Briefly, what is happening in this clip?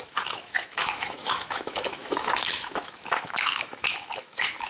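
Close-miked eating sounds: spaghetti in tomato sauce and a kielbasa sausage being bitten and chewed, a dense run of sharp, irregular wet mouth clicks.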